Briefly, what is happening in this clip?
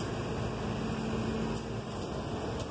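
City bus driving, heard from inside the cabin near the driver: steady engine rumble and road noise.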